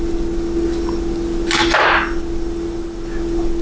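A single short swish, rising and falling about halfway through, as a steel ruler is slid back into a nylon tool-tote pocket. A faint steady hum runs underneath.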